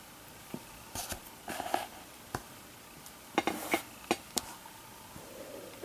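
Light clicks, taps and a little rustling from a paper-wrapped roll of half-dollar coins and loose coins being handled and set down on a table, with a quick run of clicks about three and a half seconds in.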